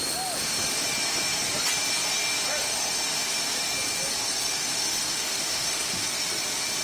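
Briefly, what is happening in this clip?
Aircraft carrier flight-deck noise.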